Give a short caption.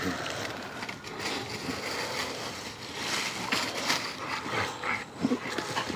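An American Bully and an American Bulldog tugging a stick between them, with their paws scuffling and rustling in dry leaves.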